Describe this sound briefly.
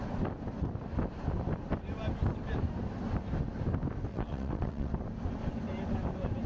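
Steady running rumble and rattling of a moving Indian passenger train, heard from inside the coach, with passengers' voices mixed in.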